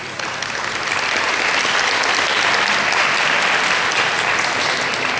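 Audience applauding, building over the first couple of seconds and then slowly dying away.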